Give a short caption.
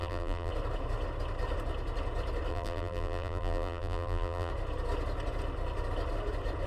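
Race car engine idling steadily, heard from inside the cockpit while the car sits stopped in the pits.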